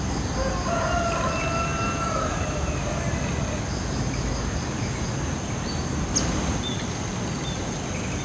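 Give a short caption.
Outdoor ambience of wild birds.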